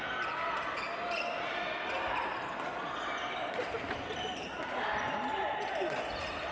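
Echoing din of a badminton hall with several matches going on: overlapping shouts and voices from around the hall, with many short sharp clicks from about halfway through, and a louder shout just before the end.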